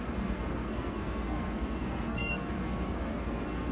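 One short continuity beep from a clamp meter's test probes, about two seconds in, over a steady background hiss.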